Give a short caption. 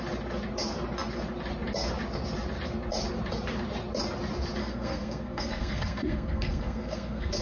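Hands kneading bread dough by hand in a stainless steel bowl.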